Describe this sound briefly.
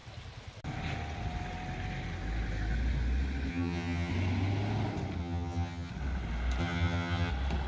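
Road traffic on a mountain highway.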